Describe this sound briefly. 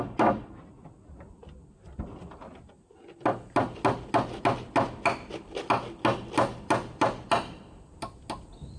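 Hammer driving nails into wooden boards.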